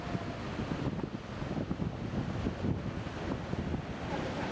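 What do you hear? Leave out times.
River Dee rapids rushing over rocks: a steady, even noise of white water. Wind buffets the microphone underneath.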